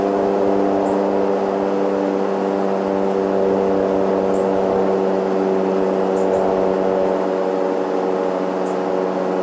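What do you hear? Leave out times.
Aircraft engine drone overhead: a steady sound with several held tones that shift slightly in pitch and grow a little louder.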